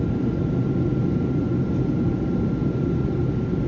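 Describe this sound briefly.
Jet airliner cabin noise at a window seat beside the engine during the final descent: a steady dense rumble with a thin constant whine.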